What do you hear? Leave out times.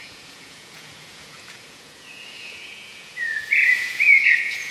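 Birds calling.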